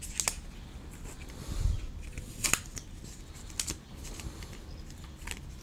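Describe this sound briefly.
A paper sleeve being slid off a clear plastic iPod shuffle case: rustling of paper with several sharp plastic clicks and crinkles.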